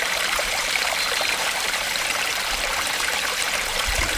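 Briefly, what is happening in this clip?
Small rocky stream trickling and babbling over stones, a steady water sound. A few brief low rumbles come through now and then.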